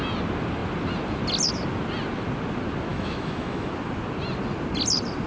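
Japanese wagtail calling: two loud, sharp calls about three and a half seconds apart, with fainter high chirps in between, over a steady low background rush.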